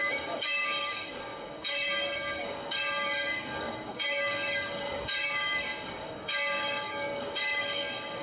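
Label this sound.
locomotive bell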